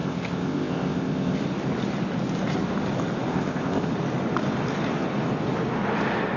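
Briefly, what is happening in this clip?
Metro train approaching through the tunnel into the station.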